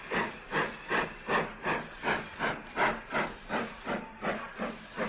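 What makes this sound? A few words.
steam locomotive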